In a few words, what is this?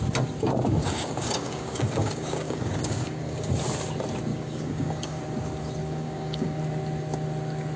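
fish handling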